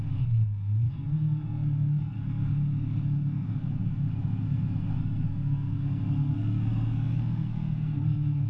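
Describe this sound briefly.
Kawasaki ER-6n's parallel-twin engine running under load as the motorcycle rides along, heard from on the bike.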